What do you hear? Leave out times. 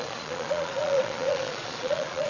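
Birds calling at dawn.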